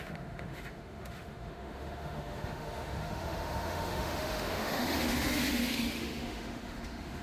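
A road vehicle passing close by: its tyre and engine noise swells to a peak about four and a half seconds in, then fades away.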